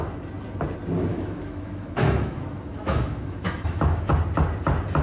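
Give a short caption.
Kitchen knife cutting through watermelon and knocking on a plastic cutting board.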